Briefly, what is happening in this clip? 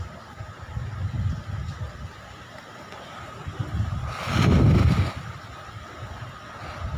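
Cyclone wind and heavy rain.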